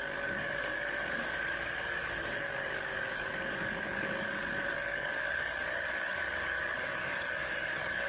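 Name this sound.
paramotor engine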